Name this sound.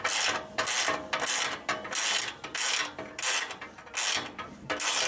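ratchet wrench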